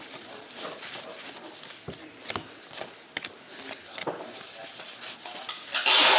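A stack of 2014 Topps Gypsy Queen baseball cards being flipped through by hand, card after card slid off the front of the pile. The card stock gives soft rubbing and small flicks, with one louder swish about five and a half seconds in.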